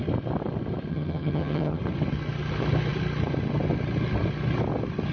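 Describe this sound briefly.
Motorcycle engine running at a steady cruise with a constant low hum, mixed with wind rushing over the microphone as it rides along.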